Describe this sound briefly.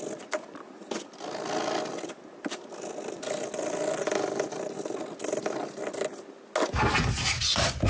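A red crayon scratching across a coloring book page in continuous strokes, with short pauses and a few sharp taps.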